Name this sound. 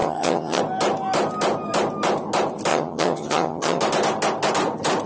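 handgun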